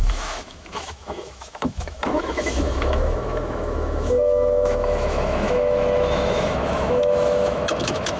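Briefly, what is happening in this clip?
Inside the cab of a moving 2024 GMC Canyon.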